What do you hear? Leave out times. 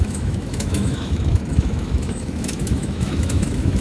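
Bicycles rolling over a wooden plank boardwalk: a steady low rumble from the tyres on the boards, with light rattling clicks from the bike.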